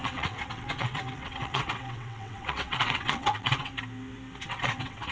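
Komatsu PC75UU mini excavator's diesel engine running steadily, with rapid, irregular clicking and clattering from the working arm and bucket, busiest in the middle.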